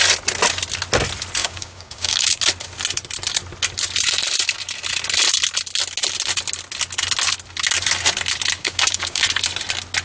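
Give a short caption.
Foil trading-card wax pack torn open and its foil wrapper crinkled and crumpled by hand: a dense crackling rustle.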